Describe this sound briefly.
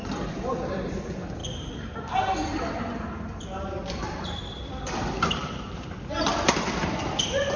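Badminton rackets hitting the shuttlecock, sharp irregular clicks, with court shoes squeaking on the sports floor and indistinct voices echoing in a large hall.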